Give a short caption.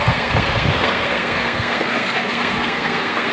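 A steady machine running, with a faint even hum under a broad rushing noise.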